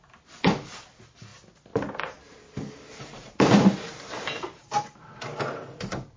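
Wooden drawers sliding in and out on their drawer slides several times, each run ending in a soft knock as the drawer shuts. The loudest close comes about three and a half seconds in.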